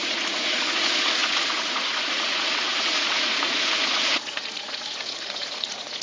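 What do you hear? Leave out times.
Eel steaks frying in hot oil in a wok.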